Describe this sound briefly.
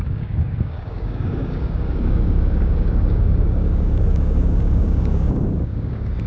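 Wind rushing over the microphone of a camera on a moving scooter.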